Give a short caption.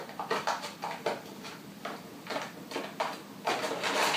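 A cat pawing at and batting a packet of Whiskas cat treats on a kitchen worktop: irregular light taps, clicks and rustling.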